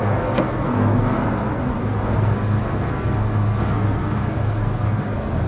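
Steady low mechanical hum of an aerial tramway's cables and machinery as a cable car comes in. A single sharp click sounds about half a second in.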